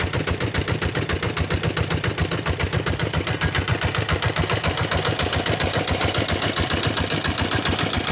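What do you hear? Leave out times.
Small single-cylinder engine of a walk-behind power tiller running steadily at a fast, even firing beat while it drives a centrifugal water pump.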